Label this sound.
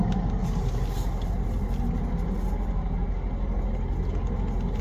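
vehicle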